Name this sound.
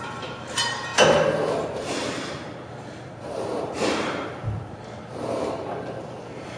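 weight stack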